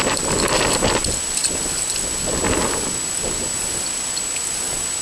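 Water splashing and pouring from a toddler's plastic cup into a small inflatable wading pool, in three bursts, over a low steady rumble.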